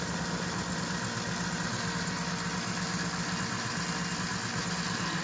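1975 Arctic Cat Cheetah snowmobile's two-stroke engine running steadily after a Walbro WF-8 carburetor rebuild, which the owner says still struggles. A higher whine of several tones joins near the end.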